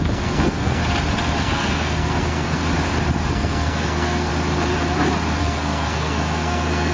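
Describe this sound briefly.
Concrete pump truck's diesel engine running steadily with a constant low hum, driving the hydraulics as the boom folds up.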